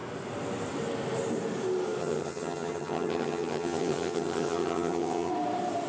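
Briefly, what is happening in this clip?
Hanshin 5500 series electric train braking as it runs in: the motor whine slides down in pitch, over wheel-on-rail noise with repeated brief high squeals.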